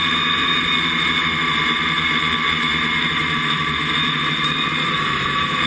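Small drone's electric motors and propellers giving a loud, steady whine of several tones at once, heard through the camera on board.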